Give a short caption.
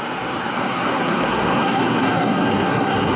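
Emergency vehicle sirens on a responding convoy.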